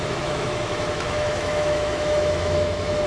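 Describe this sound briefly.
BelAZ 75710 diesel-electric mining dump truck, driven by MTU 16-cylinder diesel engines, running and driving past with a steady deep drone.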